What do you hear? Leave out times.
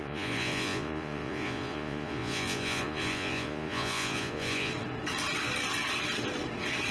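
A hand finishing tool scraping and rubbing along the edge of a freshly poured concrete slab, in several runs of strokes separated by short pauses.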